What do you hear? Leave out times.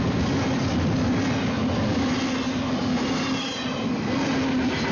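Union Pacific intermodal freight train passing close by: a loud, continuous rumble of wheels on rail with a steady low hum and regular clicking over the rail joints.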